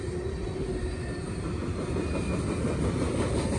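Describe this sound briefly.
Freight train tank cars rolling past close by: a loud, continuous sound of steel wheels running on the rails.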